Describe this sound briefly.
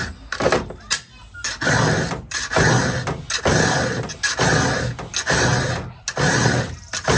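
Round file being drawn through the cutters of a skip-tooth chainsaw chain, sharpening it by hand.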